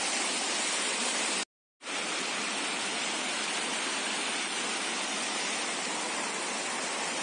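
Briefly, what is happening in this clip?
Muddy floodwater rushing and churning in a fast current, a loud steady roar of water.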